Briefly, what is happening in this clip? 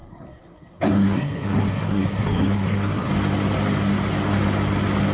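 Washing machine running steadily with a constant motor hum.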